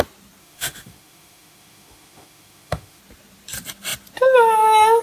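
Light clicks and taps of small plastic toy figures being handled and set down on a wooden sandbox edge. Near the end comes one high, held, voice-like tone lasting about a second.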